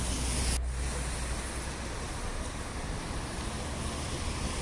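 Steady city road traffic noise: a low rumble from vehicles on a wide multi-lane road.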